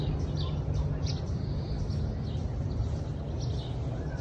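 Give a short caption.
Birds chirping over and over in short, high calls above a steady low hum.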